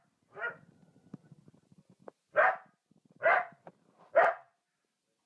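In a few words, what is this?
dog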